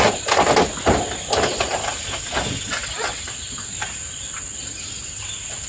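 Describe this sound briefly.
Insects trilling steadily at a high pitch.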